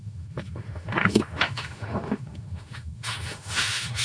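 Paper and handling noises: a few soft knocks and clicks, then a rustle of paper about two and a half seconds in as a drawing sheet is put down and the next one picked up, over a steady low hum.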